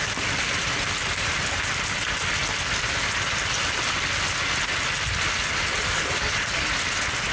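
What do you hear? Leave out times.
Beef and vegetables sizzling steadily in a wide metal grill pan.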